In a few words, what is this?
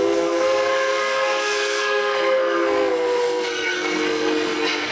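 steam whistle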